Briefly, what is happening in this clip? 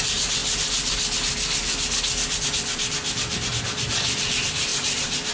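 Steel chainsaw bar being hand-sanded with an abrasive pad in quick, even back-and-forth strokes, scrubbing surface rust off the bar.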